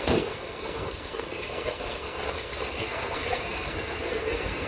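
Outdoor city street ambience with a steady rumble of traffic. One sharp, loud knock sounds about a quarter second in, with a short ring after it.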